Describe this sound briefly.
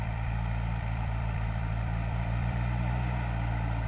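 VST Shakti 932 compact tractor's diesel engine working under load as it pulls a mounted implement through the field.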